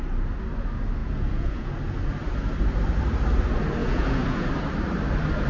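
Road traffic: cars passing with a steady low rumble, and tyre noise swelling from about three and a half seconds in.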